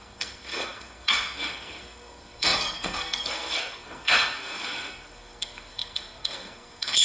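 Steel parts of a manual tube bender being handled: scattered knocks and rattles, then from about six and a half seconds in several sharp metal clinks that ring on as a steel pin is pulled from the bender.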